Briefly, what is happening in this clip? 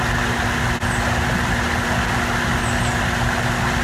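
Steady outdoor background rumble with a faint, even hum running under it and a few faint high chirps.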